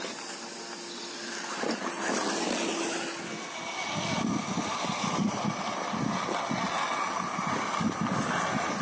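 Radio-controlled rock crawler's electric motor and gears whining steadily from about three and a half seconds in, with irregular knocks and scrabbling of the tyres and chassis on rock as it climbs. A few sharp clicks come just before the whine starts.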